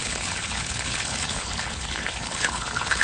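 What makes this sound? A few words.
frying eggs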